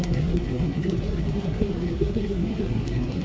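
Steady low rumble of a car driving on a rain-wet road, heard from inside the cabin, with a faint regular ticking about three times a second.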